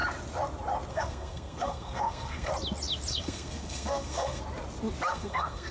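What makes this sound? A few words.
farm animals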